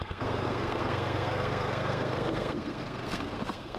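Polaris Ranger SP side-by-side's engine idling with a fast, even pulse, then revving up about half a second in and running steadily under throttle, easing off a little near the end. A couple of short crunches near the end.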